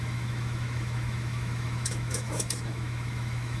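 Steady low background hum in a kitchen with a gas burner running, with a few faint light clicks a little past halfway.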